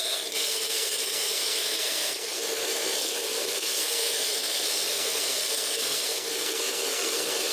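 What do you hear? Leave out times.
Power tool grinding steel: a loud, steady abrasive hiss with a high squeal. Its tone changes abruptly several times.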